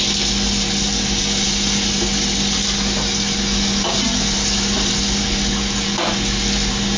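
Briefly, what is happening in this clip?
Kitchen faucet running.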